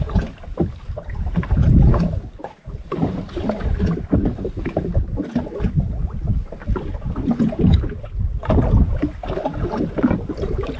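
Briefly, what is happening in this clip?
Uneven low rumble of wind and water around a small fishing boat, with scattered knocks and bumps.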